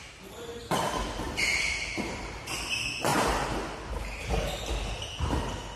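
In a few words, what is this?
badminton racket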